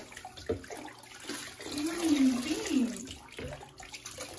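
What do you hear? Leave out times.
Bath water sloshing and splashing in a tub as a puppy is bathed and water is poured over it from a cup.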